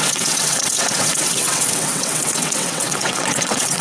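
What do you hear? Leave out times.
Maggi-noodle-coated potato cutlets deep-frying in hot oil: a steady sizzle with many small crackles and pops throughout.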